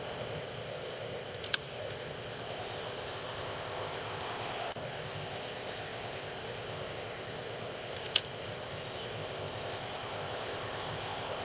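Ballpark crowd murmuring steadily, with two sharp bat cracks about six seconds apart as two pitches are fouled off.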